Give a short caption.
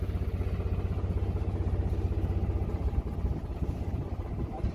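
An engine idling with a steady low pulse.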